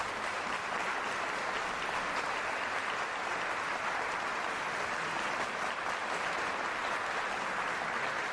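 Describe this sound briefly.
The last sound of a harpsichord-and-strings piece dies away.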